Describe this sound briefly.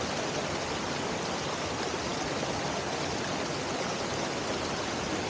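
Water of a small stream pouring over a low rocky waterfall and cascades: a steady, unbroken rush.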